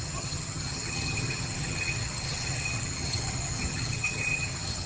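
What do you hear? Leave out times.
Outdoor ambience of insects: a steady high insect drone with a few faint short chirps, over a constant low rumble.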